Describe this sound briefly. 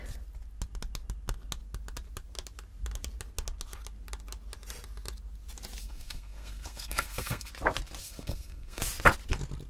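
Pages of a glossy paper booklet being opened, handled and flipped close to the microphone: crisp paper rustling, with a few sharper snaps of the pages.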